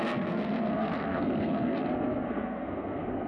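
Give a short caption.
Jet noise from a Eurofighter EF-2000 Typhoon's two Eurojet EJ200 turbofans during a display manoeuvre.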